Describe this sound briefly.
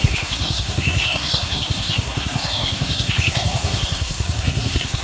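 Small birds chirping in short, scattered calls over a low, fast, even throbbing in the background.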